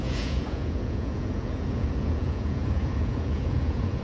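GEU40 diesel-electric locomotive's engine running at the platform with a steady deep rumble. There is a short hiss about a quarter of a second in.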